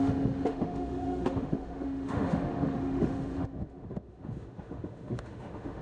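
Passenger train running through a junction, heard from an open coach doorway: wheels clicking irregularly over rail joints and points over a steady rumble and hum. It gets quieter about four seconds in.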